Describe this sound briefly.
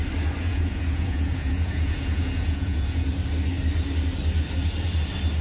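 Pair of six-axle diesel-electric locomotives rolling past: a steady low engine rumble with wheel-on-rail noise and a faint wheel squeal.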